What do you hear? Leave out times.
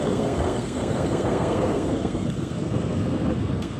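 Steady rush of wind buffeting the microphone on a moving motor scooter, mixed with the scooter's engine and tyre noise.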